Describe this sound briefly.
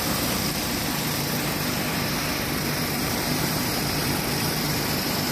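Small engine running steadily at a constant speed, driving a hydraulic reverse-flow well drill, with muddy water and cuttings gushing and splashing out of the drill's discharge.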